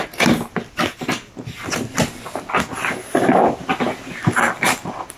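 A cardboard model box being opened and its packaging handled: irregular clicks, knocks and scrapes of cardboard, the sharpest about half a second in, with a longer rustling slide of cardboard a little past the middle.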